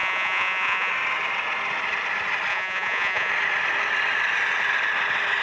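HO scale model diesel locomotives running past close by: a steady mechanical whir of motors, gearing and metal wheels on the rails.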